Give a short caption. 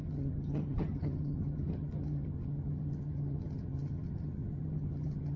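VLocity diesel railcar pulling away and accelerating, heard from inside the driver's cab.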